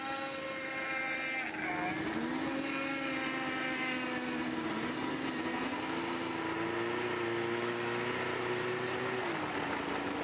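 Snowmobile engines held at high revs, two engine notes at once, their pitch rising and dropping several times as the throttle changes.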